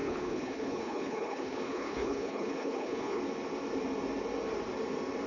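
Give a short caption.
Xiaomi Mi Robot Vacuum-Mop Essential robot vacuum running while it drives across a tiled floor.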